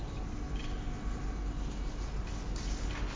Breite Str., Köln - midnight ambience /w rattling exhaust
Cologne city, midnight ambience, exhaust / ventilation is rattling, someone puts up posters, a car is starting
(Sony PCM D50, Primo EM172)